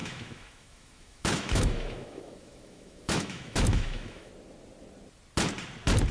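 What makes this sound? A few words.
gunshot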